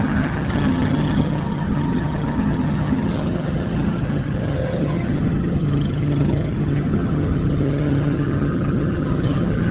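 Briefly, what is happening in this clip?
Small motorcycle riding through city traffic.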